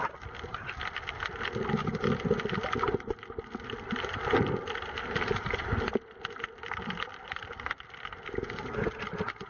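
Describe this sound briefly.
Underwater noise picked up by a snorkeler's camera.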